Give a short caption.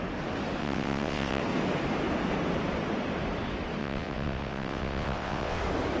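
Small surf breaking and washing up a sandy beach.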